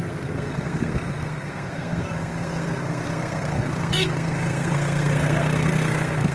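Engines of cars and motorcycles driving past at low speed, with a steady low engine hum throughout that gets slightly louder near the end. A brief sharp click about four seconds in.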